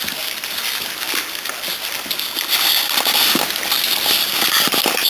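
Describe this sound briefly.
A litter of puppies eating from stainless-steel puppy feeding pans: a steady patter of small clicks and smacks of mouths and food against the metal.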